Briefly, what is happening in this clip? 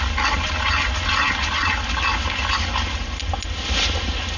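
Campfire cooking.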